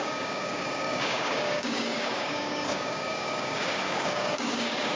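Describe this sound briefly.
CNC hydraulic punching machine for steel box-section tube at work.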